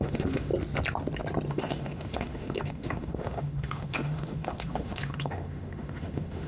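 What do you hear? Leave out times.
Close-miked chewing of fries.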